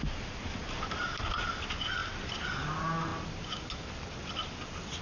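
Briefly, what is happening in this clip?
Light clicks and knocks of gloved hands working the wiring and metal fittings under the side panel of a John Deere 7200 tractor, a few sharp ones scattered through.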